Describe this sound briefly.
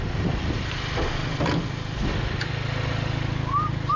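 Hyundai i30N's turbocharged four-cylinder engine running with a steady low rumble.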